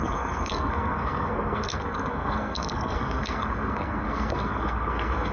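Chewing a mouthful of herring with onion, with scattered small wet mouth clicks and crunches, over a faint steady low rumble.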